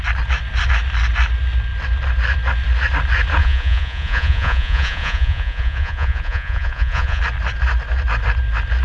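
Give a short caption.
Wind rushing over the microphone of a camera mounted on a Radian Pro RC glider in flight, a heavy rumble with constant crackling buffets.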